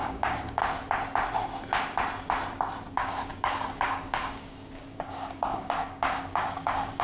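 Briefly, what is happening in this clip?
Chalk tapping and scraping on a chalkboard as words are written out.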